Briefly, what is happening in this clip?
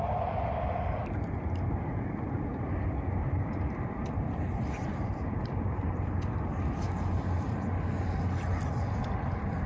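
Kayaks being paddled across a calm, shallow saltwater flat: steady water and paddle noise with a low rumble, and a few faint light splashes or ticks.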